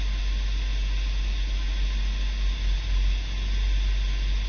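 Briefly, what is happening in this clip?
GMC Acadia's 3.6-litre V6 idling steadily at about 1,000 rpm, heard from inside the cabin: a low, even rumble with a steady hiss over it.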